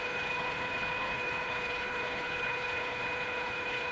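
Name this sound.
RC helicopter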